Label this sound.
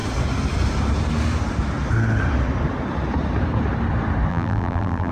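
traffic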